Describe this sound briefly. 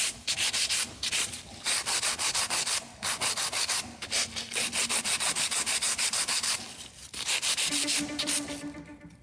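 Hand nail file scraping back and forth in rapid strokes against a sculpted acrylic nail, shaping its sides.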